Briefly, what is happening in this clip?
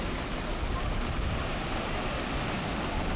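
Surf washing over rocks at the shoreline, with wind buffeting the microphone.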